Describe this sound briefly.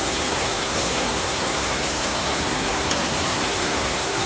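Steady rain falling on terracotta clay roof tiles and into a swimming pool, an even hiss of drops with a few sharper individual drop hits.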